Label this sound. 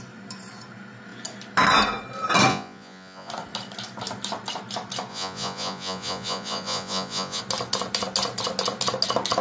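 egg whisking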